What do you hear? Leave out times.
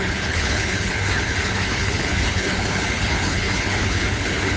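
Freight train's container wagons rolling past close by: a steady heavy rumble of steel wheels on rail, with a faint thin high whine from the wheels throughout.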